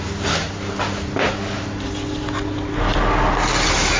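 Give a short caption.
Electric oven running with a low steady hum and a few faint clicks.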